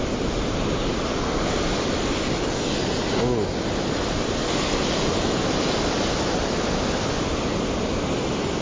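Ocean surf breaking and washing up over the sand, a steady rush of water.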